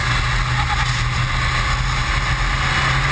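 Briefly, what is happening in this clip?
Ford Escort RS Cosworth's turbocharged four-cylinder engine running hard at speed on track. Its note climbs and drops slowly several times as the car accelerates and eases off, under a loud, steady rushing noise.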